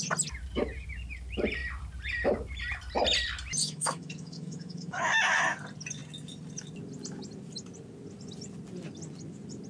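Young chicks peeping repeatedly while a mother hen clucks. A brief rustling noise comes about halfway through.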